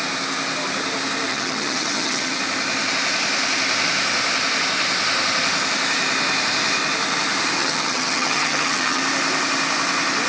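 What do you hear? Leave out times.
Fire engine running steadily: a constant engine drone under an even rushing noise.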